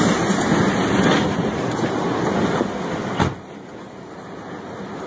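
Tornado wind rushing and buffeting a truck, heard from inside the cab, with a few small knocks. A sharp knock comes about three and a half seconds in, after which the rush is quieter.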